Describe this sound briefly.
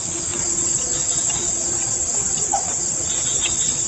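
Steady, high-pitched chorus of insects, most likely crickets.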